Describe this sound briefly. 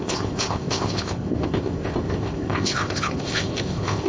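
Soft frost ice crunching close to a clip-on microphone as it is bitten, chewed and squeezed in the hand: a dense, uneven run of small crackles with louder clusters, over a steady low hum.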